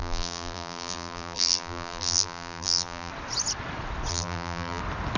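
Fly line being stripped in by hand through the rod guides, a short rasping zip about every two-thirds of a second while a fish is on, over the steady rush of the creek.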